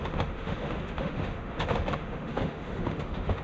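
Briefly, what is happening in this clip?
Riding noise from a bike: a steady low wind and road rumble on the microphone, with irregular clicks and rattles from the bike and mount over the ground.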